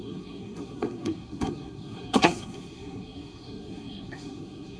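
Light clicks and taps of a car door's interior handle and metal lock rod being handled, the sharpest about two seconds in, over a steady low hum.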